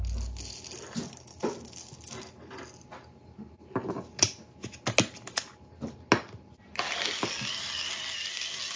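Sharp clicks and knocks as the STARESSO Discovery II grinder's parts are handled and fitted together. About six and a half seconds in, its electric motor starts and runs steadily, grinding coffee beans through the stainless steel conical burr.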